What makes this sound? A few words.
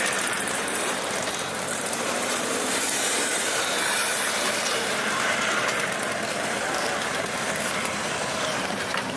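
moped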